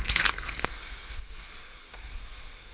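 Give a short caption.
Whitewater rapids rushing and churning around a kayak as it runs down through them, heard close on a point-of-view camera with a deep rumble of water buffeting the microphone.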